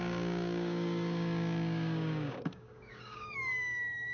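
Giraffe Tools Grandfalls PRO electric pressure washer switched on: its motor and pump start at once with a loud, steady hum, then shut off with a click after about two and a half seconds. Soon after, a high whine starts, dips in pitch and then holds steady until it cuts off; this is a weird noise whose cause the owner doesn't know and guesses may be normal.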